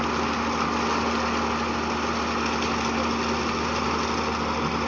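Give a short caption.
John Deere 6930 tractor's six-cylinder diesel engine running steadily under load while pulling a Claas four-rotor rake through the field.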